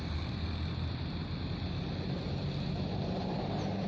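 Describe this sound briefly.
A motor vehicle's engine running nearby.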